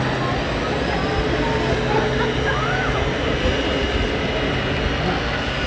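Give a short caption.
Steady background chatter of many people.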